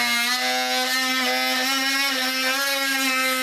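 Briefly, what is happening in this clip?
HART 20V cordless oscillating multi-tool on its top speed setting of 6, plunge-cutting into a softwood board with a Fein universal metal-and-wood blade. A steady buzzing drone that wavers a little in pitch as the blade works through the wood.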